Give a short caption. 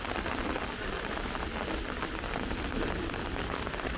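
Steady rain falling, with many sharp raindrop ticks close by.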